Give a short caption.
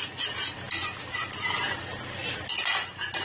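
A metal spoon stirring and scraping through taro slices in a metal pan, with irregular clinks and scrapes against the pan. Under it is a steady sizzle from water just poured into the hot fried masala.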